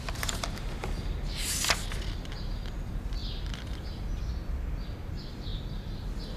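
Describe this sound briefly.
Sheets of paper rustling as pages are handled and turned.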